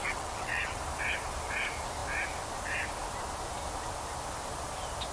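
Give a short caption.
Waterfowl calling.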